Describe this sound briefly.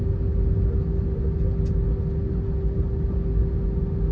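Cabin sound of an Airbus A319-132 taxiing: steady rumble from its IAE V2500 engines and the wheels rolling on the taxiway.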